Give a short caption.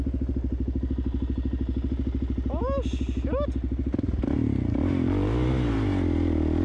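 Sport ATV engine running under throttle, heard from on board, its pitch rising and falling as the rider gets on and off the gas.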